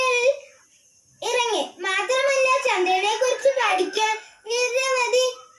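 A young girl singing unaccompanied in held, wavering phrases, with a short pause about half a second in.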